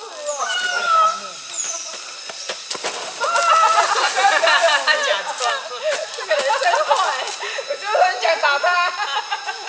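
Background chatter: several people's voices talking and calling out, overlapping and fainter than close speech, busiest in the middle of the stretch.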